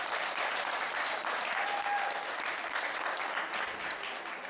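Audience applauding, a dense clapping that thins out and fades near the end.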